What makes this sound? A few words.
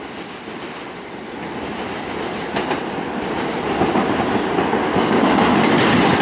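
subway train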